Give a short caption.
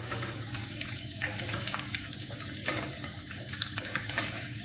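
Breaded cutlets frying in hot oil with a steady sizzle, over scattered clicks and taps of a slotted spatula against the frying pan and a glass plate as the cutlets are turned and lifted out.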